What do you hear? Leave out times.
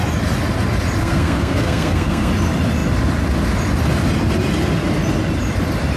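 Freight train of autorack cars rolling past: a steady rumble and rattle of wheels and car bodies, with clicking over rail joints and a couple of brief faint wheel squeaks.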